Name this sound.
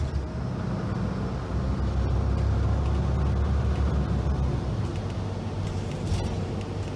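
vehicle interior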